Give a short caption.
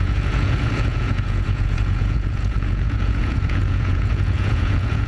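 Briggs & Stratton Animal single-cylinder four-stroke kart engine running at speed, heard onboard, holding a steady pitch with no lift or revving throughout.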